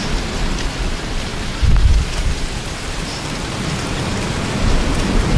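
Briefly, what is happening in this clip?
Wind buffeting the microphone: a gusty low rumble over a steady outdoor hiss.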